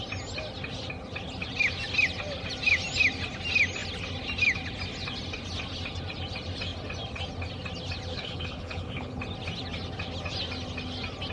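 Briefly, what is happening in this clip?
A steady chorus of high, fast chirping from wild birds.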